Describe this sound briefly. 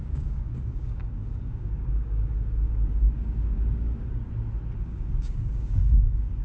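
Road and engine noise inside the cabin of a moving Dacia Logan: a steady low rumble, with a few brief knocks along the way.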